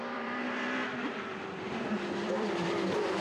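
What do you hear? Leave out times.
Rally car engines driven flat out on a tarmac stage. A BMW 1 Series rally car's engine rises in pitch as it accelerates.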